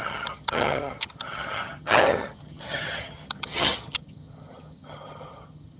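A person breathing hard: five or six heavy breaths about a second apart, stopping about four seconds in, with a few faint clicks among them.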